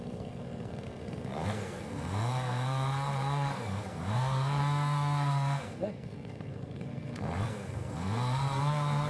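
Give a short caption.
A small two-stroke New West chainsaw cutting sengon logs. It idles between cuts and revs up several times as it goes through the wood.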